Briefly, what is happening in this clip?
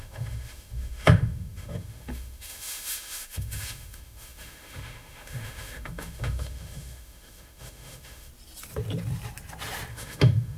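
Close-up handling sounds of stiff paper being moved about: rubbing and scraping with irregular sharp knocks.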